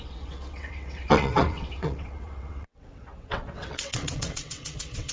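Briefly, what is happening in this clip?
Kitchen preparation sounds.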